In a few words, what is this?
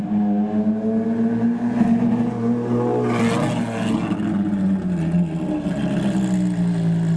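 car engine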